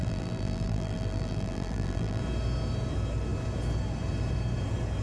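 Helicopter cabin noise in flight: a loud, steady low drone with several steady high whining tones over it.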